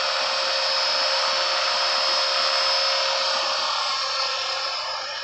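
Scale Hughes 300C RC helicopter on a 500-size kit in flight: the steady whine of its motor and rotors, with a steady high tone. It dips a little near the end, then comes back up.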